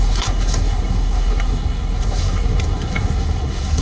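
2013 Jeep Wrangler JK's 3.6-litre V6 idling steadily, heard from inside the cab as a low rumble, with a few light clicks and rustles from a paper sheet being handled.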